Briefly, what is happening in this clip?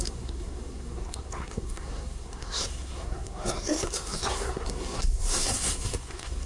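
A person biting and chewing food close to the microphone.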